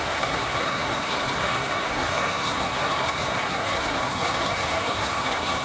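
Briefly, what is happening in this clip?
Pierce fire engine's diesel engine idling steadily, with a thin steady whine running over the engine noise.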